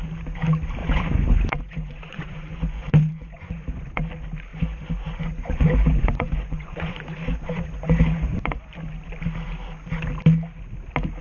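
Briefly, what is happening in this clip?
Water sloshing and splashing around a plastic sit-on-top kayak, with frequent irregular knocks and bumps against the hull, over a steady low hum.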